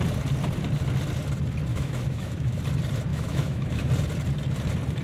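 Steady low rumble of a moving road vehicle's engine and road noise, heard from inside the vehicle while it travels.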